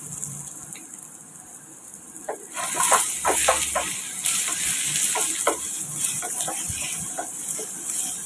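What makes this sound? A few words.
frying pan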